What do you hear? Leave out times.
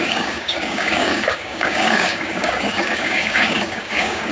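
Cow being milked by hand.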